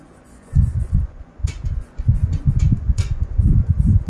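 Handling noise close to the microphone: irregular low thumps and rubbing, with two sharp clicks about a second and a half apart.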